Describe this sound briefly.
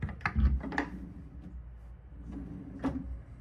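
Low cabinet drawers being pulled open and pushed shut by hand: a series of about six clicks and knocks.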